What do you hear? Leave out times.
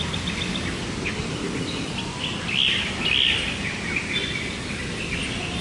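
Birds chirping and trilling, picked up by the Sony ZV-E10's built-in microphone with no windscreen fitted.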